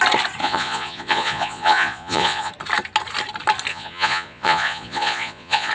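Hand mixing whole climbing perch fish in a stainless steel bowl: fish and fingers knock against the bowl at an irregular pace, about one to two knocks a second, and each knock sets the steel ringing briefly. Wet sloshing sounds come between the knocks.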